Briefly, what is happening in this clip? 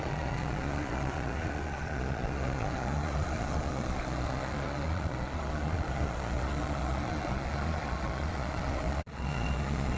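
A Kaystar Pioneer45 4WD all-terrain forklift's engine running steadily as the machine drives through mud.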